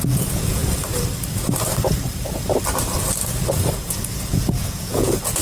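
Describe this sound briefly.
Handling noise on a hand-held phone's microphone: a low rumble with scattered light knocks and rustles as a cardboard carton pot of soil is turned in the hand.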